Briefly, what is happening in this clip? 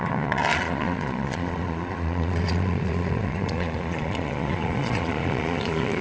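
Steady hum of nearby street traffic, with scattered light clicks and scrapes of a plastic fork against a takeout container.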